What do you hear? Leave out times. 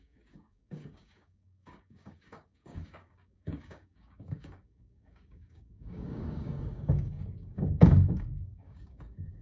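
Knocks and thuds of someone walking through a house.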